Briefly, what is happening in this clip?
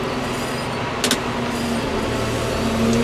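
John Deere tractor's diesel engine running under load, its pitch rising and falling as the front loader lifts and carries a bucket of muck.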